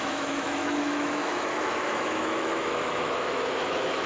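Engines of slow-moving traffic climbing a steep gravel grade under load: cars and a loaded light truck in low gear, giving a steady mixed engine hum with a faint engine whine that drifts a little in pitch.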